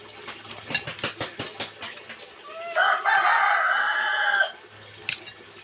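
A rooster crows once, loud and drawn out, starting about two and a half seconds in. Before it come a run of small sharp clicks of a spoon and fork on a plate.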